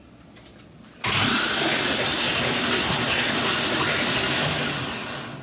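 Starter motor cranking an LS1 V8 without it firing, to build oil pressure. It comes in with a sharp clack about a second in, runs steadily for about four seconds with a high whine on top, then winds down near the end.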